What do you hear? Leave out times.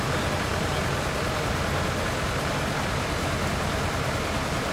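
Off-road race trucks' engines running together in the mud, an even, unbroken wash of noise with a low hum underneath.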